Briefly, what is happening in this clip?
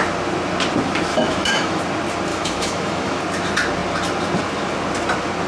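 Scattered light knocks and clinks against a mixing bowl as two eggs are cracked on the rim and dropped into creamed butter, sugar and sour cream.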